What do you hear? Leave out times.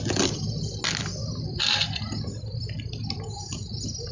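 Knife cutting through a pile of fresh leafy greens, a few separate crisp cuts.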